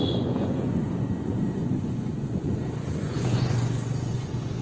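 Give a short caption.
Motor vehicle running, a steady low rumble of engine and road noise.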